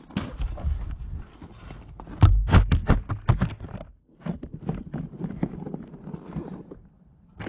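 Boots crunching on coarse crushed-stone gravel, with a cluster of loud knocks and rubbing close to the microphone about two to three and a half seconds in, as the camera is handled and set down.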